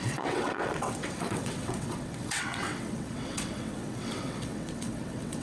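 Handling noise of a USB cable being plugged into a small cylindrical power bank and the unit set down on a table: a few light clicks and knocks, the sharpest about two seconds in.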